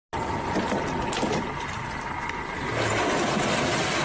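Steady background noise with a few sharp clicks, then from about three seconds in a louder rush of splashing water as a jaguar lunges out of the river onto a caiman.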